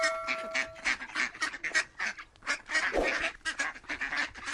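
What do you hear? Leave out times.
A farmyard flock of domestic ducks and ducklings calling all at once: a dense, continuous chatter of quacks and peeps.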